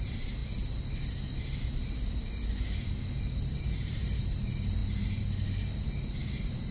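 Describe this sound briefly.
Crickets chirping in a steady high-pitched trill with evenly repeating pulses, from an added nature-ambience track.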